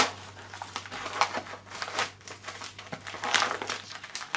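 A yellow padded mailer crinkling and rustling as it is pulled open and handled by hand, in irregular bursts, the loudest right at the start.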